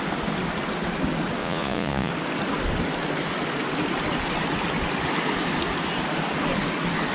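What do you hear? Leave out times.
Shallow water running over and between rocks: a steady wash of stream noise.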